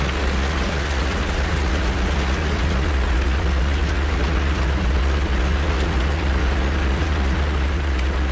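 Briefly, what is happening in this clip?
Heavy rain falling steadily, with a constant deep rumble underneath.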